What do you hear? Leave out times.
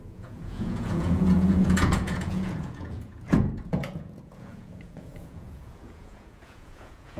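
Elevator's sliding car door opening.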